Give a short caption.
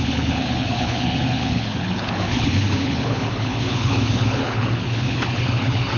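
Chevrolet Chevelle SS engine running at idle with a steady, deep rumble.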